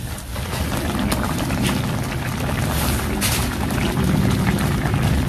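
Tomato-based chili sauce boiling in a hot cast iron pan over charcoal: a dense, steady bubbling with scattered small pops, growing louder about half a second in.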